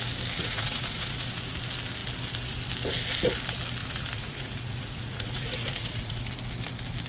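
Pieces of bonito steak sizzling in a frying pan on a portable gas stove, with a spatula stirring and turning them now and then.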